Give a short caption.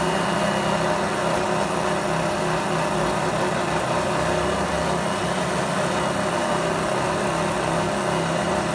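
14-inch abrasive chop saw with a red cut-off wheel spinning.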